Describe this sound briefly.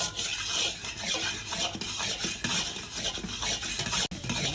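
Long metal spatula stirring and scraping a thick carrot kalakand mixture around a steel kadai, in quick continuous strokes against the pan.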